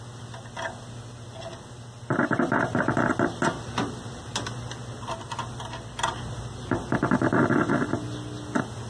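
Bursts of scratchy crackling from the 1932 Aztec cathedral radio's speaker, three spells of them, as a test probe is touched to its circuit. A faint steady hum runs underneath. The crackle is the set showing signs of life.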